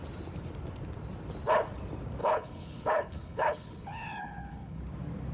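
A cat meowing: four short, loud mews about two-thirds of a second apart, then a quieter, longer cry held at a steady pitch.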